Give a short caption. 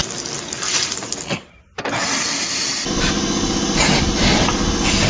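Aerosol can of ether starting fluid spraying into the gap between a truck tire's bead and its rim, a hiss in three long bursts with short pauses between, as the tire is filled with ether before it is lit to blow the bead onto the rim.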